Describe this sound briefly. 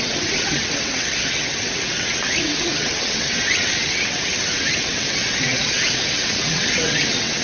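Cicadas shrilling in a steady high chorus that pulses softly in the top register.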